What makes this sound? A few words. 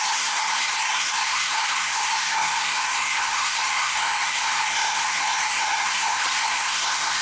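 toy train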